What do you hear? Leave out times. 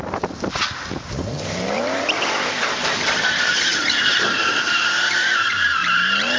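Mercedes-Benz 500E's 5.0-litre V8 revving hard, its pitch climbing and falling again and again, while the rear tyres squeal continuously in smoky burnouts and donuts.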